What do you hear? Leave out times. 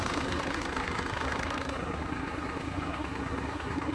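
New Holland TN75 tractor's diesel engine idling steadily with a clattering run.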